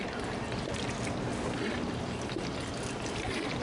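Water squirting from a plastic squeeze bottle and splashing onto a flat rolled-steel griddle top, rinsing off soapy cleaner.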